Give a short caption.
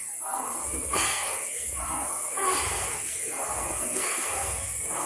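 Concept2 air rowing machine in use.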